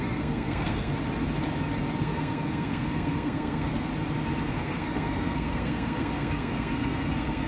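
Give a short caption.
Interior of an MAN 18.220 single-deck bus on the move: the six-cylinder diesel and drivetrain rumble steadily under a whine.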